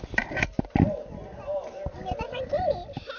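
A recorded voice raised in pitch with Audacity's Change Pitch effect, playing back: a high, thin voice drawing out the word "how" in long vowels that waver up and down.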